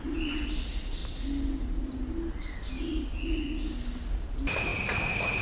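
Birds chirping and calling in short high notes. About four and a half seconds in, the sound switches abruptly to a steady high-pitched trill with scattered light clicks.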